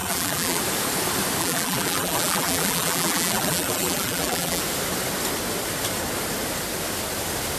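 Water of a small rocky waterfall rushing and splashing down over boulders, a steady even rush of white water.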